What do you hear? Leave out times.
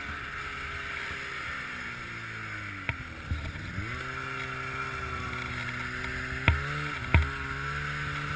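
Polaris Dragon 800 two-stroke snowmobile running while ridden over snow.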